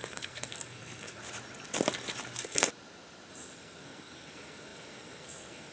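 Footsteps of a person walking in boots along the wet edge of a shallow creek, with a cluster of heavier steps around one and a half to two and a half seconds in. They stop abruptly, leaving a faint steady outdoor hiss with two short high chirps.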